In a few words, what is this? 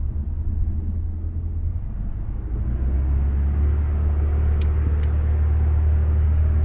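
propeller aircraft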